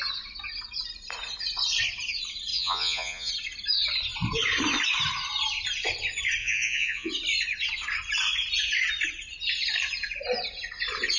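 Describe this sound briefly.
A flock of young Sonali chickens peeping and chirping, many short calls overlapping at a fairly low level.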